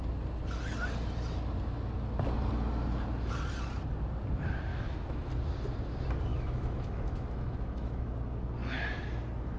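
Steady low wind rumble on an action camera's microphone, with a few short hissing bursts over it.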